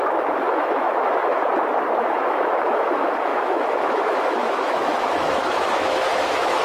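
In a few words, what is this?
river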